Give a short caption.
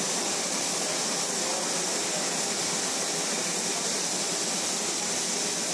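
Steady, even machine whir and hiss of a TGI Aurelia Elite two-colour printing press and its vacuum pump running, with no strokes or pauses.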